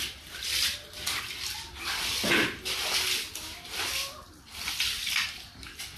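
Shallow water on a floor being scooped up and tossed with a small container: a run of splashes and sloshes, one every second or so, the loudest about two seconds in.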